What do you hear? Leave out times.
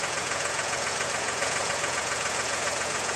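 An engine idling steadily, with a fast, even beat and no change in speed.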